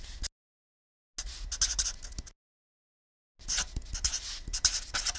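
Scratchy rustling and crackling over a low rumble, in three short stretches that each break off abruptly into dead silence.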